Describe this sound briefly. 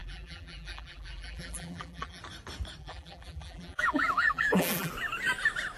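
A rapid, even run of clicks.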